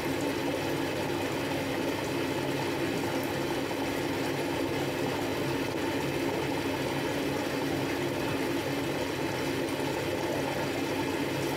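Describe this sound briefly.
Miele Novotronic W715 front-load washing machine taking in water for a rinse: a steady, unchanging rush of water flowing into the drum.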